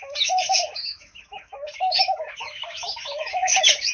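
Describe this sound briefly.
Laughing dove cooing.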